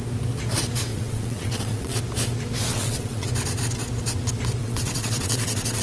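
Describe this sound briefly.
Mechanical pencil scratching on sketchbook paper in quick, irregular hatching strokes as fur is shaded, over a steady low hum.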